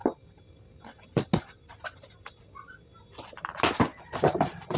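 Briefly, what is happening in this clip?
A thick paper bag and cardboard packaging being handled and unwrapped: irregular rustling and crinkling with small knocks, coming in bursts.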